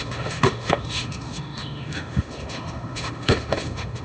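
Basketball impacts: two sharp bangs, one under a second in and another about three and a half seconds in, with a couple of softer knocks between. Faint bird chirps.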